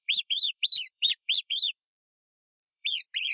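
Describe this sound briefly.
Mouse squeaking.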